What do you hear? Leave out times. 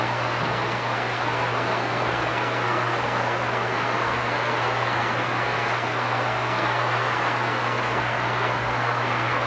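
O scale model train rolling past, a steady rumble of wheels on track that grows slightly louder, over a constant low hum.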